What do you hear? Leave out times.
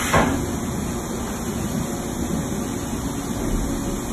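Haas VF7/50 vertical machining center running under power, with a loud hissing that comes in sudden spells.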